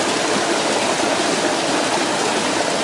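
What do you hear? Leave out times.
Mountain stream pouring over a small rocky cascade between boulders, a steady, even rush of water.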